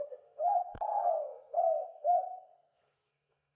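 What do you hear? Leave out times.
Spotted dove (tekukur) cooing.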